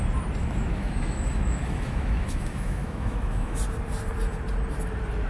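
City background noise: a steady low rumble of distant traffic, with a faint steady hum coming in about two-thirds of the way through.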